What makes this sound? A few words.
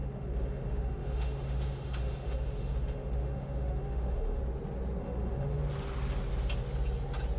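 boat engine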